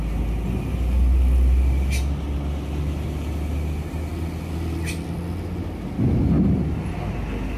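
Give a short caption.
Loaded Hino diesel cargo truck driving down a ferry ramp and across steel deck grating, its engine running with a loud low rumble that swells as it passes close. A few sharp clanks sound as it rolls over the ramp plates.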